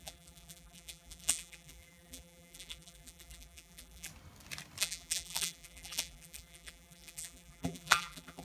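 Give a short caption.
A mirror cube (3x3 mirror-blocks puzzle) being turned by hand: an irregular run of plastic clicks and clacks as its layers rotate, with a few sharper snaps among softer ones.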